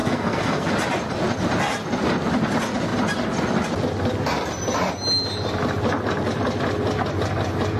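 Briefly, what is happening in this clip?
Excavator-mounted rotary drum cutter grinding steadily into a pale rock face.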